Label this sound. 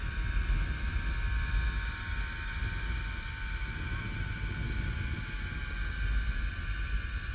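zip line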